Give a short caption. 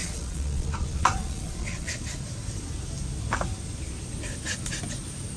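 Potatoes being cut by hand on a boti, a curved blade fixed upright in a wooden base: irregular crisp clicks and scrapes of the blade going through the potato.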